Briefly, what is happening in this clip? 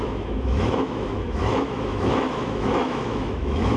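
Holden 355 stroker V8 running on a test stand, its revs rising and falling as the throttle is worked at the carburettor, steady in between. A new cam and lifters are being bedded in.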